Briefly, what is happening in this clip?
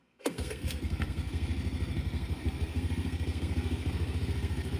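Honda TRX90's small single-cylinder four-stroke engine being pull-started.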